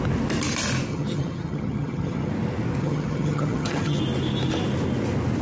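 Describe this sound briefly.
Screwdriver turning a screw into an electric kettle's plastic handle: a few small clicks and a brief faint squeak.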